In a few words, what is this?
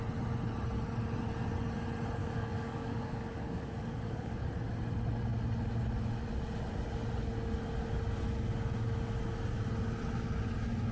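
boat engine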